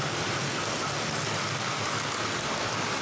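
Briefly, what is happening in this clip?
Several model trains running around a layout at once: a steady whirring rattle of motors and wheels, with fast clicking over the rail joints.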